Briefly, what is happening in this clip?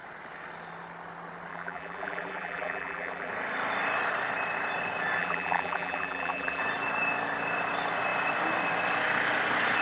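Small diesel shunting locomotive running as it hauls a train of wagons past, getting steadily louder as it nears.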